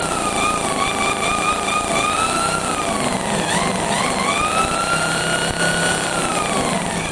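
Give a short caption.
An electric drill spins a motorcycle flywheel magneto on a test bench, driving the stator for a CDI bench test.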